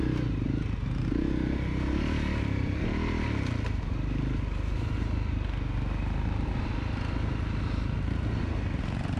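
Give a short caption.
Honda CRF250L's single-cylinder four-stroke engine running with the revs rising and falling.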